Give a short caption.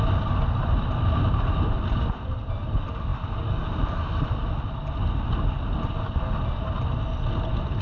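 Wind buffeting the microphone and road noise of a road bicycle riding on a paved road, a loud steady rush with a heavy low rumble.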